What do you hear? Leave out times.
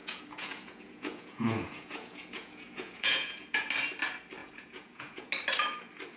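Metal fork and spoon clinking and scraping against a ceramic plate of chicken rice, in irregular strokes.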